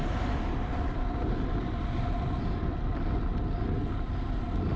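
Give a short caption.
Steady wind buffeting the microphone with road noise from a racing bicycle ridden at speed, and a steady high hum running through it.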